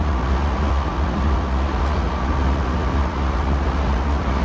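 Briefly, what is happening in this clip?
Steady low rumble of an NS ICM electric multiple-unit train running along the track, heard from inside the driver's cab. A faint, steady high tone comes in and out over it.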